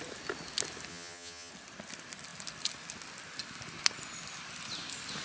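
Small fire of twigs and dry grass crackling faintly, with scattered sharp pops, the clearest about four seconds in.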